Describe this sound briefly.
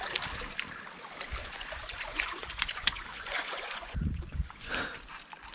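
Choppy lake water lapping against a rocky shore, with wind noise and scattered footsteps and small knocks.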